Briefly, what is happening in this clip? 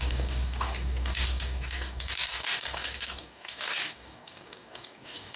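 Small plastic zip bags of diamond painting drills rustling and crinkling as they are handled, with scattered light clicks and taps of bags and tools on the table.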